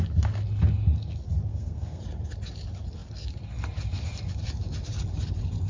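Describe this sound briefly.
Light handling sounds of gloved hands working a small glass pigment jar and a cloth pad.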